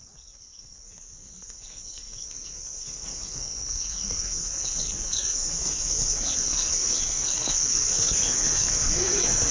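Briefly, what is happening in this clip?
Insect chorus.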